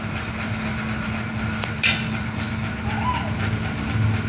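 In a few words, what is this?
spoon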